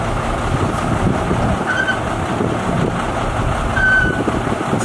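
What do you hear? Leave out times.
Heavy diesel dump truck engines running at work: one truck tipping and pulling away from the dirt pile, another backing up to it.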